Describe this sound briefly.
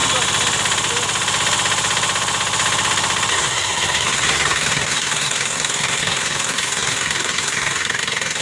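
Small engine of a portable water pump set running steadily.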